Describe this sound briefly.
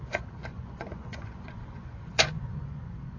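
Scattered light metallic clicks and taps of a screwdriver working the wire terminals of an RV converter's 12-volt fuse block.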